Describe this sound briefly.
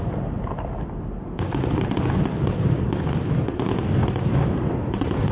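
Aerial fireworks shells bursting with bangs and crackling.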